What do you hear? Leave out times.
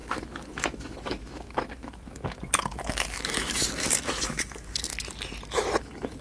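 Close-up biting and chewing of pan-fried dumplings, their crisp browned crust crunching in many short clicks.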